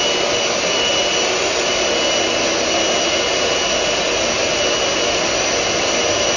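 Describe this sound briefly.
Electric hand mixer running steadily at one speed with an even motor whine, its beaters whipping eggs in a glass bowl as the mixture foams up.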